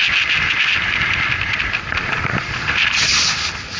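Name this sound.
wind noise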